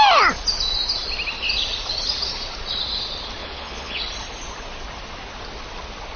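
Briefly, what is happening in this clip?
Outdoor nature ambience with small birds chirping in short high calls over a faint steady hiss.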